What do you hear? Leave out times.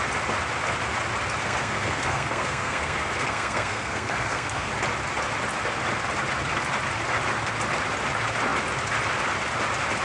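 Steady rain falling in a thunderstorm, a constant hiss with scattered drop ticks.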